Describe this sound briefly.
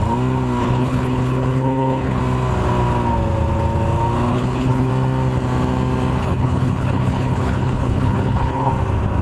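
1989 Ski-Doo Formula Plus snowmobile's two-stroke engine under way.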